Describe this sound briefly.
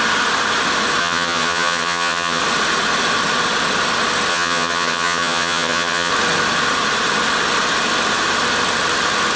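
Wood lathe running steadily, a constant whirring hum with no change in level, while the point of a lathe knife cuts into the spinning wooden spindle.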